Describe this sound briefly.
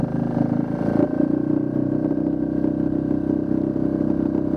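Small four-stroke outboard motor running steadily at low throttle.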